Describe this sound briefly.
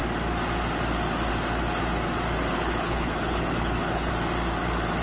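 About 6.5 horsepower Harbor Freight gas engine running steadily under load, driving the belts and counterweighted pulleys of a homemade topsoil screener, with the compact tractor's engine running alongside. A steady pulsing drone that never lets up.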